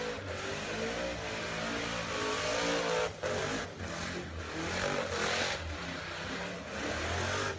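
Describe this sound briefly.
Supercharged 408 cubic-inch LS V8 in a VF Commodore ute held at high revs through a tyre-smoking burnout, its note wavering up and down as the throttle is worked.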